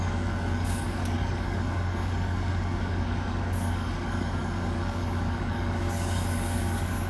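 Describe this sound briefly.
Diesel locomotive engine running with a steady low drone.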